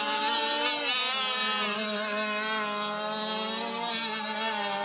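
Several engine-powered RC racing powerboats running at speed around the course, their high-pitched engines droning together with small shifts in pitch.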